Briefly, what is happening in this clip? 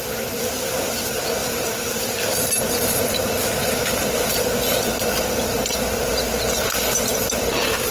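Swarm of honeybees in flight, a steady drone of many bees buzzing together.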